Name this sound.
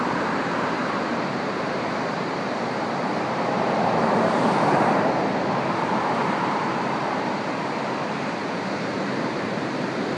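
ocean surf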